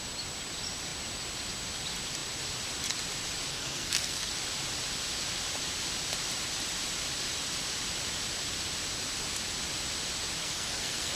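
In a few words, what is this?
trail camera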